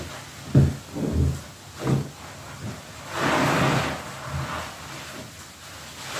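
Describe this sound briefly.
Soaked, soapy sponges squeezed and wrung by hand in thick foam: wet squelching, with three long hissing swells as suds and water are pressed out, and a few short low squelches in between.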